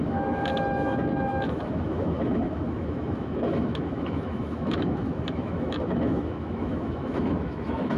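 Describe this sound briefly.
Diesel local railcar running along the line, heard from inside the cabin: steady running noise with repeated clicks of the wheels over rail joints.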